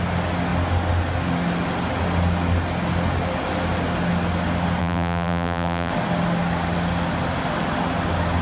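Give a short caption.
Ice resurfacing machine running as it drives across the rink: a steady low engine hum with an even hiss over it.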